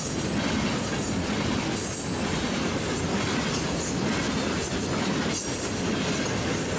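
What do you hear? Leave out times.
Freight train cars rolling past at trackside: a steady rumble of steel wheels on rail.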